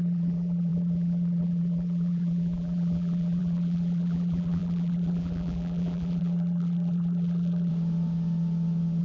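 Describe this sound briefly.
Boat's outboard motor running at a steady cruising speed, one even unchanging drone with wind and water noise beneath it.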